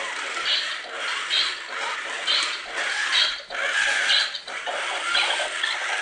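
Remote-controlled white-and-blue toy robot making a rhythmic run of short, tinny sounds, about two a second.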